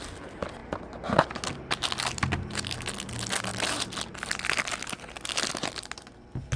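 Clear plastic wrap crinkling and crackling as it is torn open and a stack of trading cards is pulled out of a clear plastic bag. The crackling comes in quick irregular bursts and dies down near the end.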